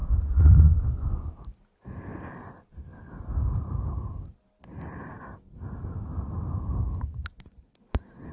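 Slow breaths blown straight onto a close microphone, about six in a row. Long, heavy, rumbling exhales alternate with shorter, lighter airy breaths, with brief pauses between them.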